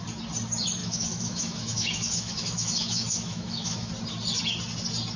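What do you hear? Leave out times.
House sparrows chirping, many short quick calls one after another, over a steady low hum.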